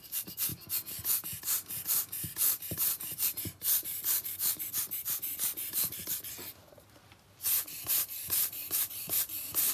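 Small hand-squeezed air blower (bellows) puffing air in quick succession to push wet alcohol ink across paper, about four short hisses a second. The puffing pauses briefly about six and a half seconds in, then starts again.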